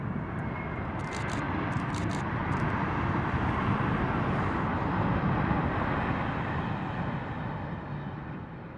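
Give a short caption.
Dual-carriageway road traffic.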